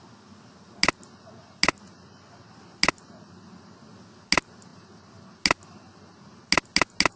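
Computer mouse button clicks, each a sharp press and release: single clicks spaced about a second apart, then a quick run of five near the end.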